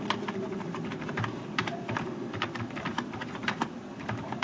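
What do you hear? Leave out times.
A cheap Fix Price membrane keyboard being typed on: a quiet, fast, irregular run of key presses.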